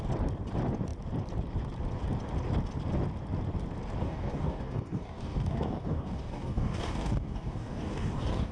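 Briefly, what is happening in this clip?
Heavy wind buffeting the microphone of a fast-moving downhill mountain bike, with the clatter and knocks of the Specialized Demo's chain, frame and suspension over a rough dirt trail.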